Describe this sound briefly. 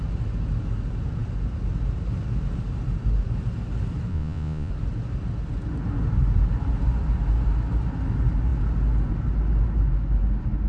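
Road noise from a car driving.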